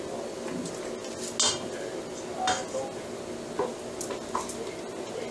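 A spoon tapping and scraping against a small bowl as butter is knocked out into a stand mixer's bowl: a handful of sharp taps about a second apart, the loudest about one and a half seconds in, and a short rattle of taps near the end.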